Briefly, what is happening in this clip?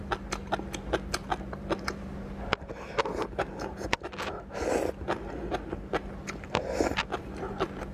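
Close-up eating sounds of a raw slipper lobster: the thin shell crackling and clicking as it is pulled apart by hand, with biting, chewing and wet mouth sounds, a few louder slurp-like bursts among many quick sharp clicks. A faint steady hum runs underneath.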